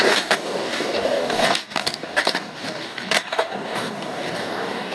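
Skateboard wheels rolling on concrete, with several sharp clacks of the board striking the ground. The loudest clack comes a little past three seconds in.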